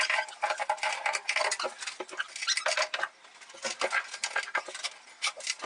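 Rapid, irregular light clicks and taps from handling and fitting kitchen wall-cabinet shutters, coming in clusters with a short lull about halfway through.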